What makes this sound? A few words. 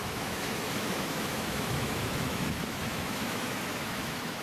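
ocean waves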